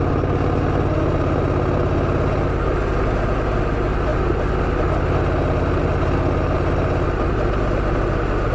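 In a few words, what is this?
motorcycle engine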